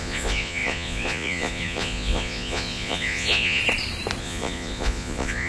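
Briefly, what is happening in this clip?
Small birds chirping and twittering in short calls over a low outdoor background.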